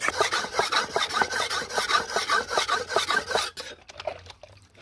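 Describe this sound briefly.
Steel knife blade scraped quickly back and forth by hand on a wet whetstone in a fast, even rhythm.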